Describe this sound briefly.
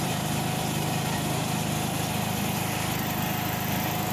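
Snapper joystick zero-turn riding mower running steadily with its cutting deck engaged, an even engine hum that holds the same speed throughout.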